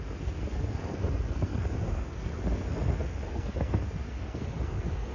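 Wind noise on the microphone over a steady wash of surf.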